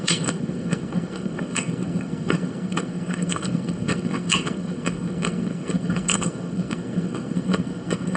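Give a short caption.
A person chewing a bite of sour pickle topped with whipped cream, close to the microphone: scattered sharp crunches and wet mouth clicks at irregular intervals over a faint steady low hum.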